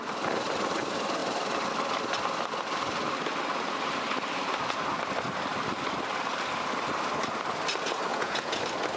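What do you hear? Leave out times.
Miniature railway train running along its track: a steady clatter of wheels on rail with occasional sharp clicks.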